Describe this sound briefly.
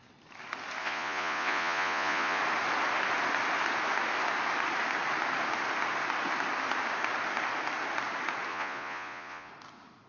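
A large congregation applauding.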